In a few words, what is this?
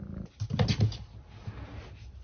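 cat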